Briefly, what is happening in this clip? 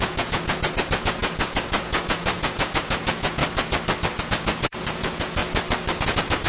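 Ussuri tube-nosed bat calls.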